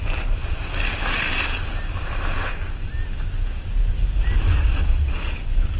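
Snowboard sliding and scraping over packed snow, the hiss swelling with each turn, with wind rumbling on the microphone, louder near the end.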